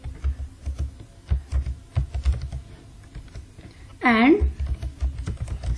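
Typing on a computer keyboard: a run of irregular keystrokes with soft low thuds. About four seconds in, a brief drawn-out vocal sound from the typist is the loudest thing.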